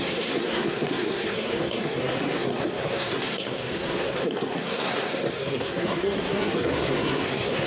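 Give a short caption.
Stir-frying in a wok: food sizzling steadily while the ladle scrapes and clatters against the pan, over a continuous rush of noise.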